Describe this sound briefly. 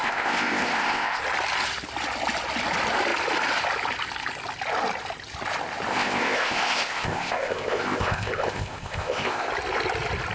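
Shallow muddy water splashing and sloshing in uneven surges as hands and a woven bamboo basket are worked through it.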